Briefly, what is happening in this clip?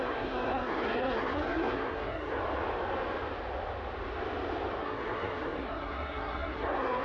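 Boeing 767-300ER airliner landing: jet engine noise on the approach.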